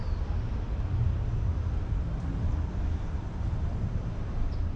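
Outdoor urban background noise: a steady low rumble like distant traffic, with a faint short high chirp just after the start and another near the end.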